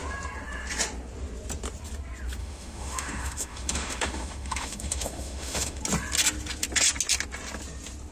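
Month-old kittens mewing faintly in short, high calls, with sharp clicks and knocks as they scramble among the shoes. The loudest is a cluster of clicks about six and a half seconds in.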